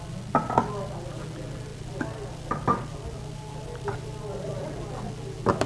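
A spoon stirring risotto in a pot, with a few sharp knocks and scrapes against the pot, over a steady low hum.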